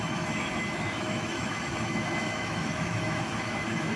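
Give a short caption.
Helicopter's turbine engine idling on the ground: a steady, even whine over a low rumble.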